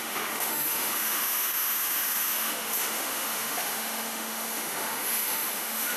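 Factory floor machinery noise: a steady hum under a dense hiss, with a louder rush of hiss about a second in lasting about a second, and a few scattered knocks.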